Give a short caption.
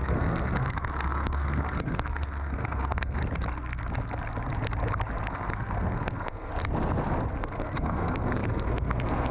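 Heavy rain and wind buffeting on the microphone of a car driving through a rainstorm, with a constant low rumble and many sharp ticks of raindrops striking.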